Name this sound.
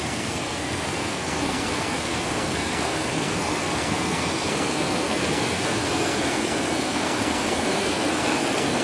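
river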